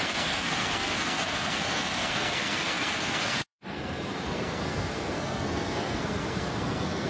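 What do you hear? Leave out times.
A flooded river in spate, raging: a steady rush of fast floodwater pouring over a rapid.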